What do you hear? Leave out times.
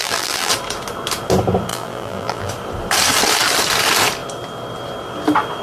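Plastic bread bag crinkling in two long bursts as slices of bread are taken out of it, with a soft bump between them.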